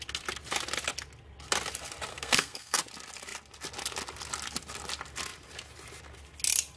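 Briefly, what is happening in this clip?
A black plastic mailer bag being torn open and crinkled by hand around a cardboard box: irregular rustling with sharp ripping strokes, some louder than others.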